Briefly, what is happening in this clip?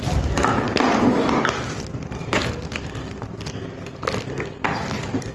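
A cardboard printer box being handled and opened on a tabletop: cardboard scraping and rubbing against the table, with irregular knocks and thumps throughout.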